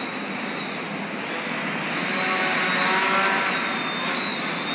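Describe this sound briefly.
Electric motor and propeller of a 150 g depron indoor Yak-54 aerobatic model plane, a whine that rises and falls in pitch as the throttle is worked while it hangs on its propeller and flies passes.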